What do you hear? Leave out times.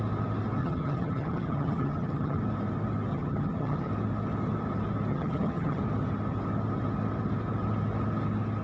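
Car interior at steady cruising speed.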